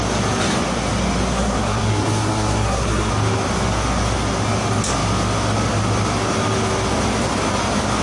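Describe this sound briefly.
Steady low hum and rumble of supermarket background noise beside open refrigerated display cases, with several steady hum tones from the chiller machinery.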